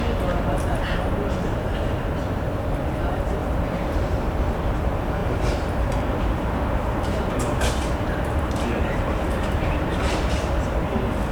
berlin, lausitzer str.
backyard, sunday night, some people waiting in front of cinema. end of an unsuccessful night trip to find a place with almost no foreground sounds, but mostly city hum. recorded at expressively high levels.